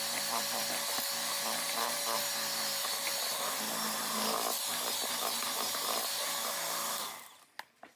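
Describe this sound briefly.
Electric hand mixer running steadily, its beaters whirring through cake batter in a large plastic bowl with one steady whine.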